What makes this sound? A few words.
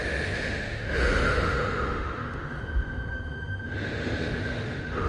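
sound effect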